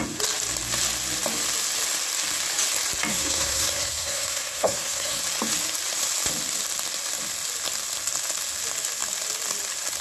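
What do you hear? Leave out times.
Minced pork, garlic and onion sizzling in oil in a non-stick wok, a steady frying hiss, stirred with a wooden spatula that gives occasional scrapes and taps against the pan.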